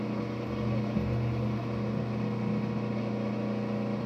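Manual lathe running at low speed, a steady machine hum.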